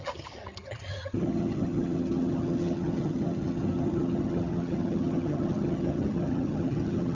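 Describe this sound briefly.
A boat's engine running with a loud, steady low drone that does not change in pitch.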